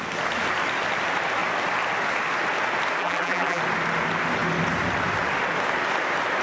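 Large audience applauding steadily in a big sports hall, with a low steady tone coming in about halfway through.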